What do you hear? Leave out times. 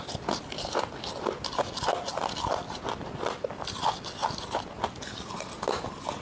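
Close-up crunching as frozen frost ice is bitten and chewed.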